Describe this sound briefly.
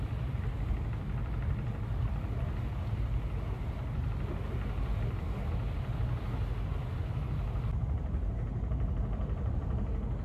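Steady low rumble of a river cruise ship under way, mostly engine and vessel noise.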